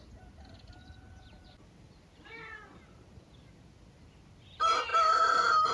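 A rooster crowing, one long loud call near the end with a brief break in the middle. A fainter short goat bleat with a falling pitch about two seconds in.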